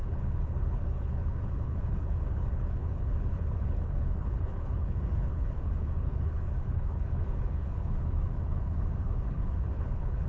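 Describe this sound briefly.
Semi truck running at steady highway speed, heard from inside the cab: a low, even engine drone under steady road and tyre noise.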